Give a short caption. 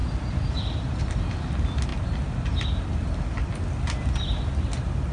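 Cat crunching dry cat food: scattered small sharp crunching clicks over a steady low rumble.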